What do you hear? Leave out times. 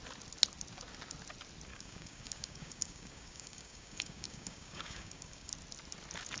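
Wood campfire crackling, with scattered sharp pops, and a few soft rustles as raw chicken breast is laid on the wire grill grate.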